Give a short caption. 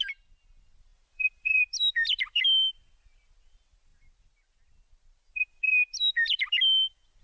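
Meadowlark singing.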